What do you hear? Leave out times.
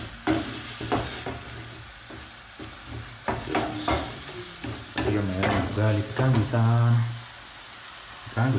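A wooden spoon stirs and scrapes a frying egg-and-tomato mixture in a stainless steel frying pan, with repeated sharp scrapes and knocks against the pan. Under them the food sizzles steadily.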